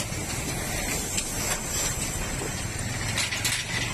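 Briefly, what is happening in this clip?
Road traffic with a steady low engine drone, intermittent metallic rattling and clicking, and a noisy haze of wind and tyre sound.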